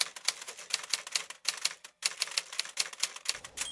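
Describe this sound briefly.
Typewriter keys clacking in a rapid, continuous run.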